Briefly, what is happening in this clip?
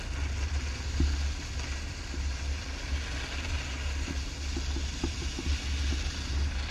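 Wind buffeting an action camera's microphone in a steady low rumble, over the hiss and scrape of a snowboard running across ice.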